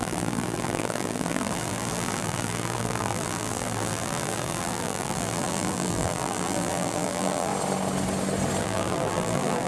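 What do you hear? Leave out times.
Boeing AH-64 Apache attack helicopter running steadily in a low hover: the chop and rush of its four-blade main rotor over the even noise of its twin turboshaft engines, with a faint high turbine whine on top.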